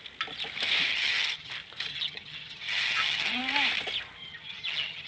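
Long green leaves rustling as a small child handles them. A short rising-and-falling vocal sound comes about three seconds in, and a few short high chirps near the end.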